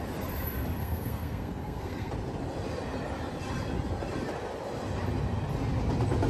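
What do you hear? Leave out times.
Norfolk Southern double-stack intermodal freight train passing close by.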